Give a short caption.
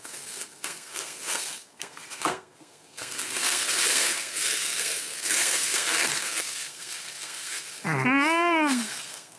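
Thin plastic shopping bags rustling and crinkling as groceries are taken out, with several sharp knocks of packs and cans set down on a wooden table.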